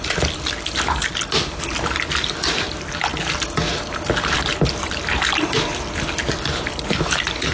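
A plastic spoon stirring shrimp ceviche in its lime juice: wet sloshing and squishing, with irregular sharp clicks of the spoon against the bowl, several a second.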